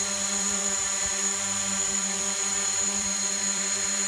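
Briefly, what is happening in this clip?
DJI Mavic Pro quadcopter hovering close by, its propellers and motors making a steady hum with several fixed pitches.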